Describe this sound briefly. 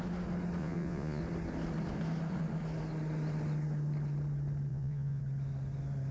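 Motorcycle engine running at a steady cruise, its note sinking slowly over the whole stretch as the revs ease off.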